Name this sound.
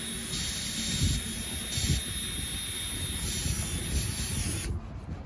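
cordless drill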